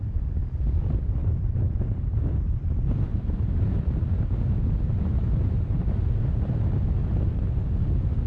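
Wind buffeting the microphone over the road rumble of a car driving along, a steady, loud low rumble without change.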